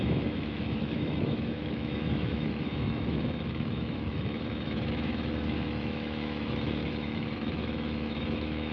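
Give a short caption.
A small motorboat's engine running steadily under way, over a constant rush of water and wind.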